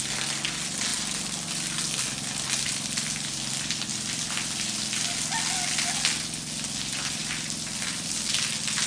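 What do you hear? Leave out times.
A stream of water pouring onto a wet concrete floor and splashing in an uneven, steady spattering hiss, as the crocodile pen is hosed down for cleaning. A steady low hum runs underneath.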